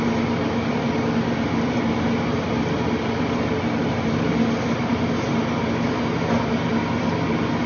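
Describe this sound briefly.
A steady machine hum: a constant low drone with a fainter higher whine above it, unchanging throughout.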